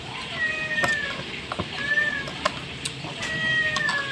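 A cat meowing over and over: several drawn-out meows that each fall slightly in pitch. Short crisp crunches of raw carrot being chewed come in between.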